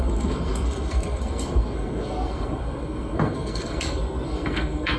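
A few light clicks and clinks of small objects being handled on an altar, over a steady low rumble.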